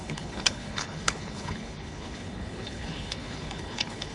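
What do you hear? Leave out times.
Hands working at a car ignition coil and its connector under the engine bay's plastic cowl: scattered small clicks and knocks.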